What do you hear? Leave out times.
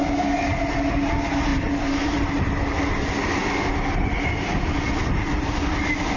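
Indian Railways EMU suburban train sounding one long, unbroken horn as it approaches at speed and runs through the platform.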